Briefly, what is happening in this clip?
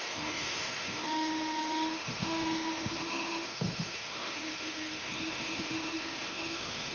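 Handheld angle grinder with a sanding disc running against the edge of a pine board, its motor whine wavering slightly in pitch as the disc sands the wood.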